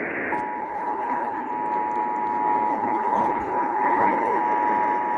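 Emergency Alert System two-tone attention signal received on an AM radio, sounding for a Required Monthly Test. It starts about half a second in and holds a steady, unbroken tone over AM static and hiss.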